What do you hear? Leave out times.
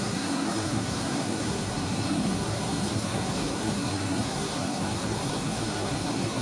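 Blown film machine and its winder running: a steady, even machine hum and rush of noise with a constant low tone, unchanging throughout.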